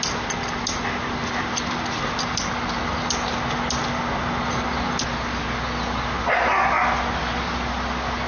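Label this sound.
dog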